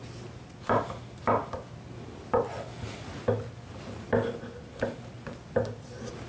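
Chef's knife slicing through zucchini strips and knocking on a bamboo cutting board, about eight cuts at roughly one a second, unevenly spaced.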